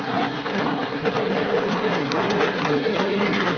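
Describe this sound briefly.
Auto rickshaw engine running steadily at speed, heard from on board, a constant drone over road and wind noise.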